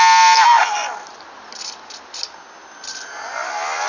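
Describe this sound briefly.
Hair-dryer ducted fan motor, mounted in an aluminium tube, whining in three bursts of power.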